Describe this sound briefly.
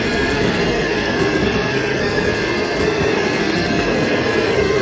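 China Railway passenger train of green hard-seat coaches rolling past, a steady rumble of wheels with clickety-clack over the rail joints.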